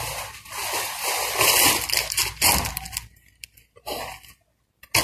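Crispy fried chicken torn apart by hand, the crust crackling and rustling, with one sharp crack about two and a half seconds in, then a few light clicks.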